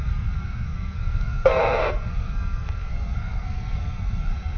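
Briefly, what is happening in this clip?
Steady rush of wind and the faint whine of the Skyhunter FPV plane's electric motor, heard through its onboard video-link audio.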